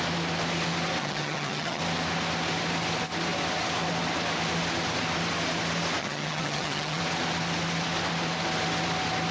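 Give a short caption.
Boat engine running at a steady speed with a constant low hum, over the even rush of water churning in the wake.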